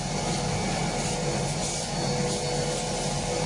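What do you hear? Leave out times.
Electric sander working steadily on the bilge, a continuous rough rubbing over a steady motor hum, as the surface is prepared for topcoat.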